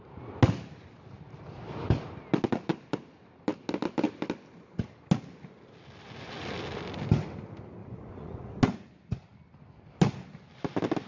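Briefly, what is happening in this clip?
Aerial fireworks display: a steady run of shell bursts, sharp bangs, some in quick crackling clusters.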